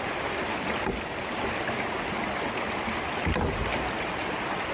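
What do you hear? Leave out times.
Creek water flowing steadily over stones.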